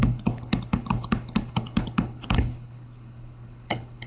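Stylus tapping and clicking on a tablet screen while handwriting: a quick run of light clicks, about four a second, that stops a little past halfway.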